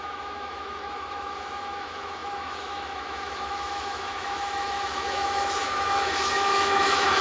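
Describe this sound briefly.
Union Pacific diesel locomotives at the head of a coal train approach and grow steadily louder, a steady drone of several tones over the rumble.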